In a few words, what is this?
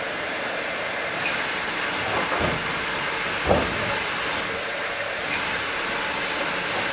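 steam locomotive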